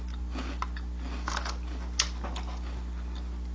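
A cheese-flavoured Cheetos snack being chewed: a run of small, irregular crunches, the sharpest about two seconds in, over a steady low hum.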